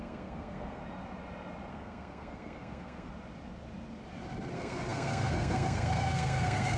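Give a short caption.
Freight train rolling past on the rails, its wheels squealing in wavering high tones.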